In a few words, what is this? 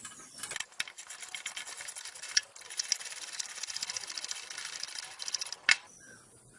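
ratchet wrench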